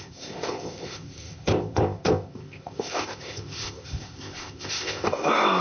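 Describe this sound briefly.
Handling noise under a truck.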